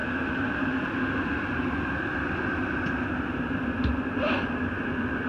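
Steady background hum and hiss of a small room, with a faint knock about three and a half seconds in.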